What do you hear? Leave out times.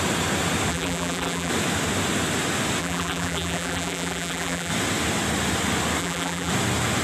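Water of a small stream rushing steadily, an even hiss with no breaks.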